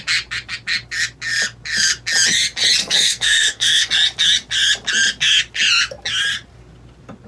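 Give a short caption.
Budgerigar squawking in alarm as a hand reaches into its cage.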